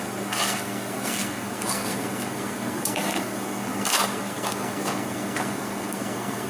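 Table knife spreading jam on toast: a series of short scrapes across the bread, about one a second, the loudest about three and a half seconds in, over a steady low hum.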